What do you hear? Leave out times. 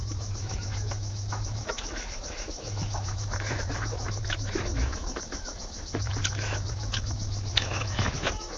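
Insects chirring in a steady, high-pitched, finely pulsing drone, over scattered wet clicks and smacks of someone chewing and eating with their fingers.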